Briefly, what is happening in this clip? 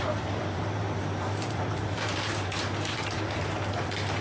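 A steel ladle stirring thin gram-flour (besan) batter in a non-stick frying pan, knocking and scraping against the pan in irregular clicks, over a steady low hum.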